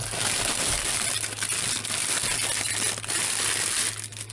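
Clear plastic bags crinkling as hands handle and lift out bagged plastic kit parts, with louder crinkles now and then. A faint steady low hum lies under it.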